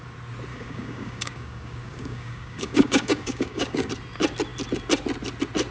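A rabbit digging in loose potting soil, its forepaws scratching at the dirt. The scratching starts about three seconds in as a quick run of dry scrapes, about five a second.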